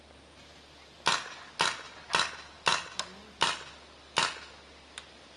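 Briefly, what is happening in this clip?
Paintball marker firing.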